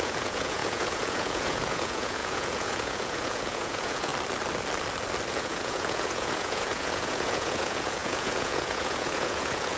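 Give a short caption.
Heavy rain falling steadily, a dense even hiss.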